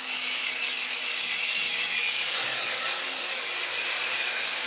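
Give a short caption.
Table saw ripping a plywood strip.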